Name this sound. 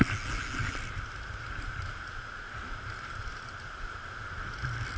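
river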